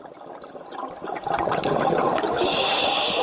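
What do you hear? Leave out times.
Scuba diver breathing through a regulator underwater.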